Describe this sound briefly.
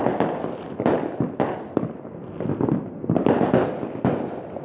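Fireworks and firecrackers going off in a near-continuous barrage of bangs and crackling pops, with denser, louder flurries now and then.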